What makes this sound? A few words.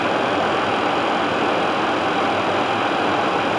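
airliner cockpit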